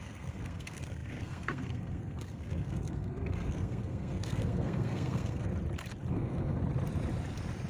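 Steady low rumble of wind and sea around a small outrigger fishing boat, with wind on the microphone and a few short knocks as a handline is hauled in.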